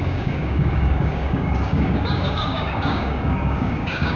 Athens. Police radio - Demonstration 05.05.2010